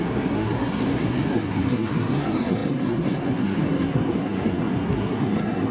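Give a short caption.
ÖBB night-train passenger coaches rolling steadily past on the track, with a continuous rumble and thin high wheel squeals that drift in pitch.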